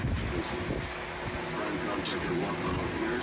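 Border collie and pit bull puppy play-wrestling on a rug: irregular scuffling and a few soft thumps, with faint low dog grumbles.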